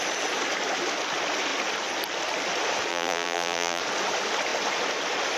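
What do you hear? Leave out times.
Fast, shallow creek rushing over riffles close by: a steady, even wash of running water.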